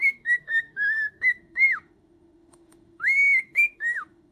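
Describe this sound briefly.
Cockatiel whistling the same short tune over and over.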